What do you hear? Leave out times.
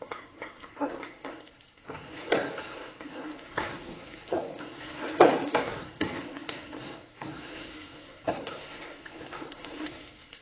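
Wooden spoon stirring and scraping dried shrimp around an enamel pot in irregular strokes, over a faint sizzle of the shrimp frying in a little oil.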